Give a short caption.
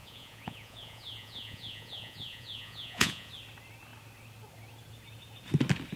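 Wild turkeys gobbling several times, each gobble a rapid rattling run of notes, with lower-pitched runs of quick calling notes in between and a few sharp snaps.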